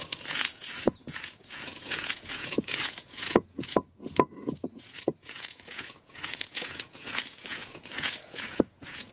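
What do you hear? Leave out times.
A stone hand roller rocked back and forth on a flat stone batán, crushing dried sprouted maize (guiñapo) into meal: repeated strokes of crunching, crackling grain and stone scraping on stone.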